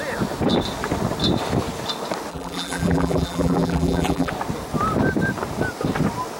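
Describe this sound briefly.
Indistinct voices of people talking, with a few short sharp clicks.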